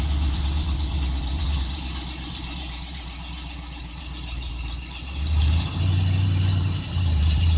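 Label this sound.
pickup truck engine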